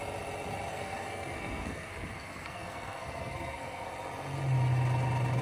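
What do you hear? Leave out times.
Sea-Doo Switch engine idling steadily while it is flushed with garden-hose water, the first stage of the engine flush.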